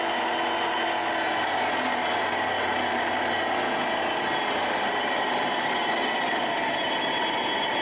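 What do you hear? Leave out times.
Vectrax GS-20V vertical mill's head, its 3 HP motor and variable-speed spindle drive running with a steady whine of several high tones.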